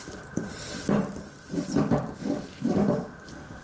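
Hands kneading and turning sticky, buttery dough in a glass bowl: a run of soft, irregular thumps and squelches as the dough is pressed and slapped against the bowl.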